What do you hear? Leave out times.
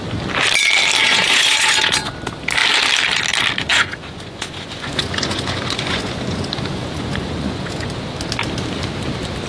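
Camp cooking.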